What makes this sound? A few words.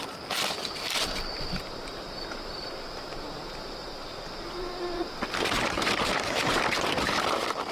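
rustling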